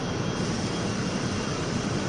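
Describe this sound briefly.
Softflow jet dyeing machines running in a dyehouse: a steady, even machinery rush with a faint steady whine.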